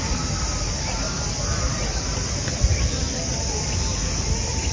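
Steady high-pitched buzzing of insects.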